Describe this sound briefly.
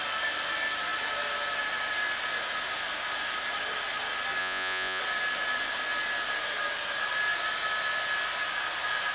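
Vertical milling machine running steadily, a constant motor and gear noise with a steady high whine.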